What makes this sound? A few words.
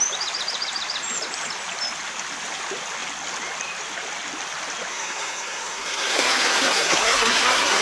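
stream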